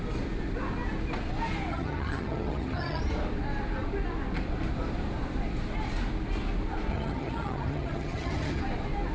五角場, Shanghai - Fast food（KFC）
sitting in the Fast food(KFC), The crowd, Binaural recording, Zoom H6+ Soundman OKM II
Shanghai, China, 22 November 2013